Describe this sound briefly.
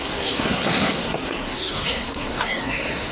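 Woodland ambience with small birds chirping at intervals, short arched calls and thin high notes scattered throughout. Between them come a few brief knocks and scrapes of a climber's shoes and hands on the rock.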